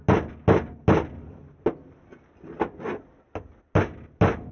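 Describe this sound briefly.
Hammer blows on a starter motor housing, driving out its worn, loose shaft bushing.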